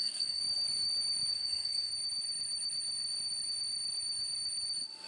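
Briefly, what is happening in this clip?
Lathe cutting tool turning a spinning metal workpiece: a loud, steady metallic squeal made of several high held tones.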